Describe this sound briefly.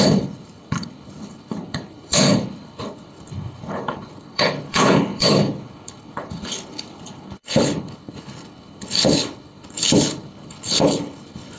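Large kitchen knife chopping through raw chicken bones on a bamboo cutting board: a series of sharp chops, several in close pairs, splitting the bones open for their marrow.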